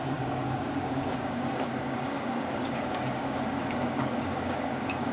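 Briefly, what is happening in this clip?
Steady whirring hum of a kitchen range hood's extractor fan, with a few faint light clicks.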